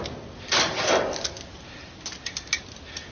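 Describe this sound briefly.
Sharp metallic bangs and clatter of tools and parts being handled on a steel dryer cabinet.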